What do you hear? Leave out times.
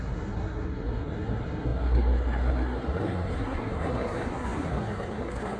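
Road vehicle noise.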